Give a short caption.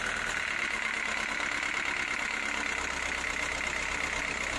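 Band sawmill running as the band saw cuts through a teak log.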